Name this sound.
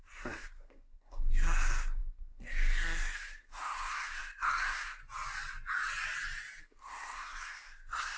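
rubbing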